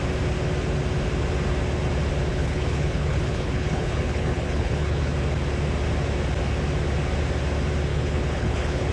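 Single-engine light aircraft's piston engine and propeller droning steadily, heard inside the cockpit in level cruise, with a faint steady hum over the drone.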